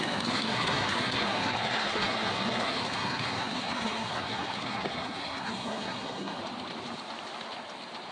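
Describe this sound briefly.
7¼-inch gauge miniature steam locomotive, a model of an LMS Duchess Pacific, running under steam with rhythmic exhaust beats and the rattle of its running gear.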